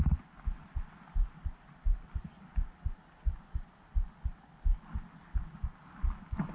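Dull low thumps, fairly even at about one and a half a second, with a louder knock about a third of half a second in, as a spinning reel is slowly cranked on a retrieve.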